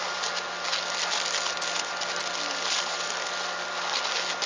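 Tissue-paper sewing pattern and fabric rustling softly as they are folded into a pleat by hand, with a sharp tick about a second in.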